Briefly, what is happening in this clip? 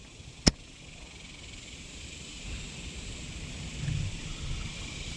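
Steady high-pitched insect chorus, a summer drone of insects.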